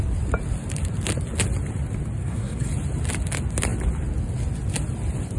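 Dry standing grass being harvested by hand for fire tinder: a few sharp, crisp snips scattered among light rustling of the stems.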